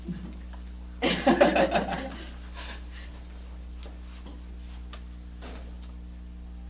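A man laughing briefly, a burst of chuckles starting about a second in and lasting about a second, over a steady low electrical hum. A few faint clicks follow.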